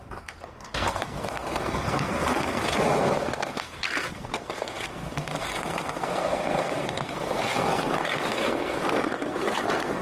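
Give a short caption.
Skateboard wheels rolling over smooth concrete, a continuous roar broken by sharp clacks of the board.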